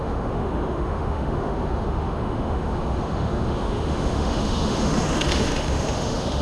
København, Denmark - Denmark, country of the bikes
During the rush hour, no need to search the cars, there's very few. In Copenhagen, the rush hour is simply a downpour of bikes. It's of course very pleasant. Sound of the bikes on a pedestian and cycling bridge.